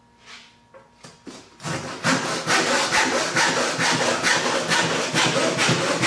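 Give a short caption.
A handsaw cross-cutting wood held in a bench hook: two bouts of quick back-and-forth strokes.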